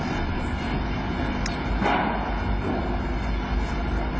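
A single sharp click about two seconds in, the snooker cue tip striking the cue ball, over a steady low hum of the hushed arena.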